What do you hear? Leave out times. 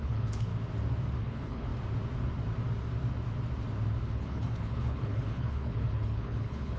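A steady, low mechanical hum and rumble that runs without a break.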